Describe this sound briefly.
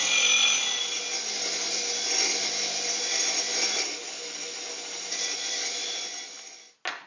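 Bench grinder running with a steel plate held against its wire wheel: a steady motor hum under a harsh, scratchy hiss as the plate is brushed.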